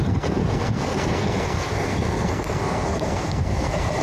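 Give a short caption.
Diesel-hauled express train, a WDM3D locomotive at its head, running flat out at about 110 km/h: a loud, unbroken rumble and clatter of wheels on rail.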